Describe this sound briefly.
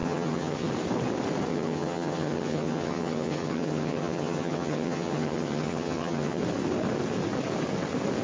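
Heavy rain falling steadily, a dense even patter without breaks or separate strikes.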